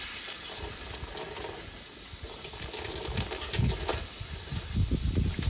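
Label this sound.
water on hot metal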